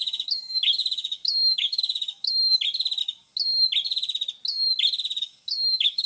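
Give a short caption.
A male and female prenjak kepala merah (red-headed prenjak, a small rufous-crowned warbler) calling together.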